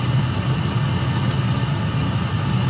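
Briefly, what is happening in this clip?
Gas furnace running with its burners lit and the blower fan on: a steady low rumble and hum of the blower, draft inducer and burner flames, with several steady whining tones above it.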